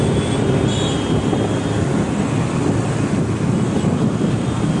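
Steady riding noise from a moving scooter: wind rumbling on the microphone over the scooter and the surrounding traffic, with a faint high whine in the first second or two.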